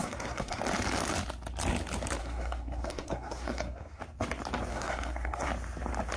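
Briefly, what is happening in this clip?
Thin clear plastic packaging bags crinkling and rustling as they are handled: a costume piece is pushed back into one bag.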